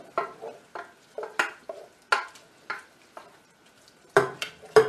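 A wooden spoon stirring in a saucepan, scraping and knocking against the pan several times a second in an uneven rhythm, loudest near the end.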